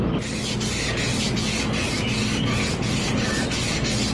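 800-grit abrasive paper wrapped around a Chevy 5.7 Vortec crankshaft journal, pulled back and forth with a string, rasping in quick even strokes of about three to four a second from about half a second in: cleaning up the crank journals before new bearings go on.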